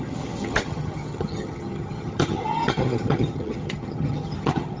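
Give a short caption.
Butcher's cleaver chopping goat meat on a wooden tree-stump block.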